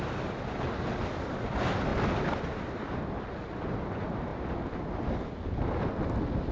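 Strong wind buffeting the microphone on a moving camera: a loud, rumbling rush that swells and eases in gusts.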